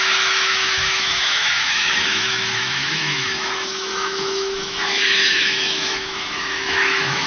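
Portable carpet extractor's vacuum motor running steadily, a constant hum under a rushing air noise, as the cleaning wand is drawn over the carpet.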